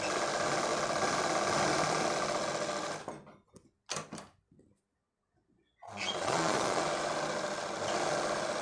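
Sewing machine stitching in two runs, one of about three and a half seconds and one of about four seconds, with a pause of about two seconds between them that holds a few short clicks. The second run fades gradually toward the end.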